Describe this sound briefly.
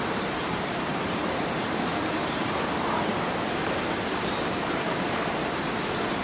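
Steady rush of running water, with faint short high chirps now and then.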